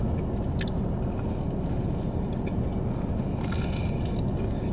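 A person biting into and chewing a slice of pizza, faintly, with a short crisp bite sound a little under four seconds in.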